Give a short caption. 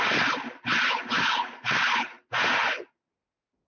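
Black and Decker food processor motor pulsed in a string of short bursts.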